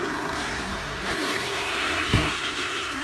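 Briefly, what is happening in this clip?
Two drag-racing quads launch off the line together, one of them a Yamaha Banshee with its twin-cylinder two-stroke engine. Both engines rev hard and climb in pitch, stepping down with each gear shift as they pull away down the strip.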